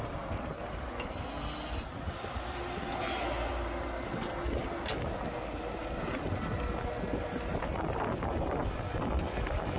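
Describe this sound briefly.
Heavy diesel construction machinery running steadily under load.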